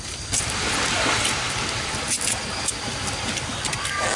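Fresh ears of corn being husked by hand: husks tearing and rustling, with a few sharp snaps. A steady rushing noise runs underneath.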